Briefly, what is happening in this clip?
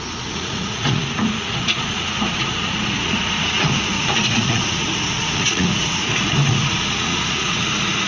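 ETEC wheeled excavator's diesel engine running steadily while the machine digs, with a steady high whine over it and a few short knocks.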